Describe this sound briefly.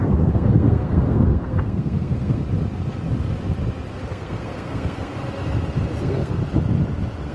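Live road sound from a vehicle moving with a cycling race: wind rushing over the microphone and a motor vehicle running.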